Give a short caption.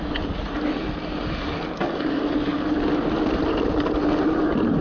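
Giant Stance mountain bike rolling along a dirt trail: tyre noise and small rattles over the ground.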